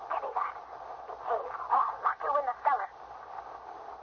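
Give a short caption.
Speech only: a voice talking in several short, indistinct bursts of radio-drama dialogue.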